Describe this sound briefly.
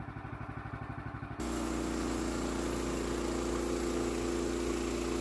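Woodland Mills portable bandsaw mill's gas engine idling.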